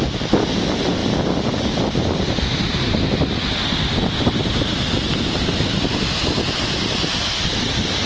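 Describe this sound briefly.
Waterfall of the Big Sioux River in high flood flow, a loud, steady rush of falling and churning water. Wind buffets the microphone.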